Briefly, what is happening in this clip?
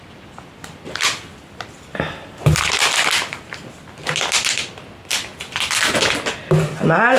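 Food packaging crinkling as it is handled, in several short bursts with brief pauses between.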